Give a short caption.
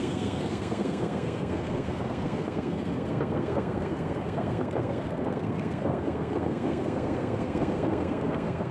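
Steady running of a motorcycle ridden along the road, with wind rushing over the microphone and a constant road noise.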